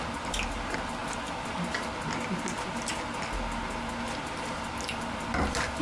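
Close-miked chewing, with small wet mouth clicks and squishes. A single sharp knock comes about five seconds in.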